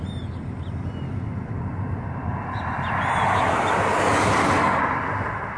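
Steady road and engine rumble of a moving car heard from inside it, with the whoosh of a passing vehicle swelling and fading about two and a half to four and a half seconds in.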